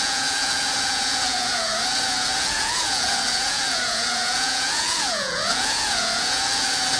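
FPV quadcopter's electric motors and propellers whining steadily, heard from the drone's onboard camera. The pitch wavers a few times and dips sharply, then recovers about five and a half seconds in, as the throttle changes.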